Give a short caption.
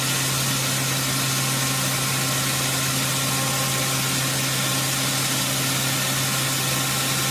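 CNC machining center spindle running at 8,000 rpm while an 8 mm ball end mill takes a light finishing cut on a steel ball screw thread, giving a steady hum over a dense hiss.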